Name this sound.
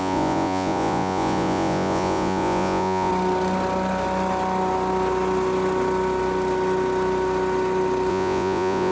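grass chopper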